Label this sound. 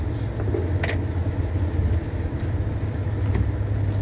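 truck engine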